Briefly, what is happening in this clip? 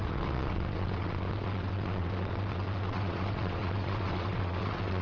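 Small engine of a snow-clearing machine running steadily under load, loud and close.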